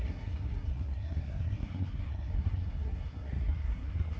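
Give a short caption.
Three-chime Nathan K3HA air horn on a GE AC44CW diesel locomotive blowing a long blast, a short blast.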